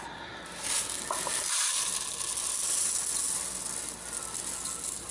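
Dry uncooked rice grains pouring out of a plastic tub into a small measuring cup: a grainy, hissing rush of grains that starts a little under two seconds in and carries on more faintly, with a few light clicks of the cup and tub before it.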